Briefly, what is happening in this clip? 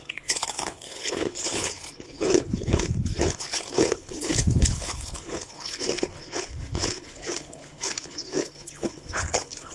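Close-miked crunching and chewing of hard, brittle sweet crystals: many quick crunchy bites in an irregular run, with chewing between them.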